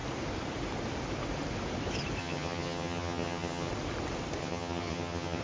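Steady outdoor rumble and hiss with faint bird calls: a single short note near the start and a quick run of about five short notes a little over one and a half seconds in.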